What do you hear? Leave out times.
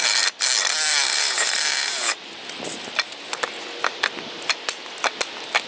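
Craftsman reciprocating saw cutting through a wooden 4x4 post.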